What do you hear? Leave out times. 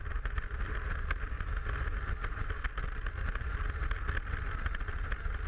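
Radio-controlled car running at speed, heard from a camera mounted on the car: a steady, loud motor-and-gear whine over the rumble of the tyres on paving stones.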